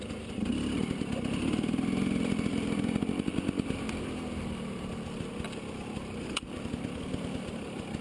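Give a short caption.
Dirt bike engine running as it climbs a rough, brushy trail, the throttle opened and eased off again and again so the engine note swells and falls. A few sharp knocks are heard along the way.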